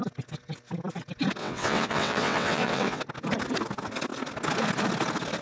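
Fast-forwarded handling of plastic Christmas ornaments and tinsel garland: dense rustling and crackling that grows louder about one and a half seconds in, with short garbled blips before that.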